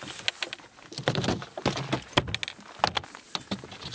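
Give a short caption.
Irregular knocks, clunks and rustling as gear is handled in a fishing boat.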